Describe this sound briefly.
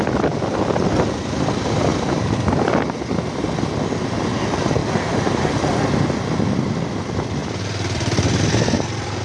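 Motorcycle engine running.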